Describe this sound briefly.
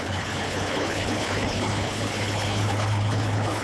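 A road vehicle passing close by.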